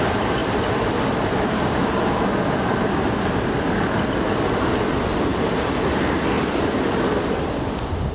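Airbus A380 airliner's four jet engines at takeoff thrust, a loud steady rumbling roar as it climbs away, with a rougher, crackling edge near the end.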